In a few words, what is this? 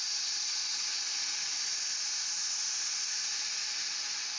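jet aircraft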